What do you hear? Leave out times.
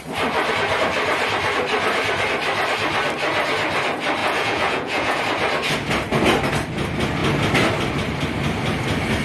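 A newly replaced Chevy V6 in a pickup is started for the first time.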